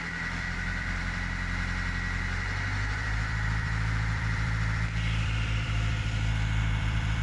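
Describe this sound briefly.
A vehicle's engine idling steadily, heard from inside the cab.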